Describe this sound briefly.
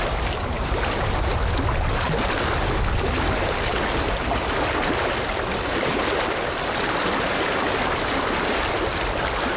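Felt-tip marker scratching across paper in repeated colouring strokes, a faint, soft swishing that swells and fades with each stroke.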